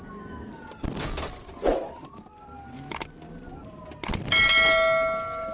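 Police car siren wailing, its pitch slowly rising and falling, with a few sharp knocks; about four seconds in, a loud metallic clang rings out and fades over the next second or so.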